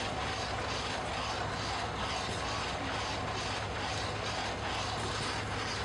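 Antique engine-driven drag saw cutting through a log: the crosscut blade rasps back and forth in a steady rhythm over the low, even hum of the running engine.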